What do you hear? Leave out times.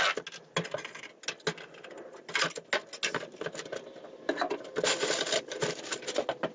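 Hand tools working the sheet-metal knockouts out of a solar charge controller's wiring compartment: irregular metallic clicks, taps and clinks.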